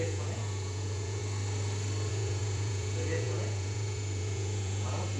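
Steady electric motor hum of a semi-automatic hydraulic paper plate making machine running, with indistinct voices in the background.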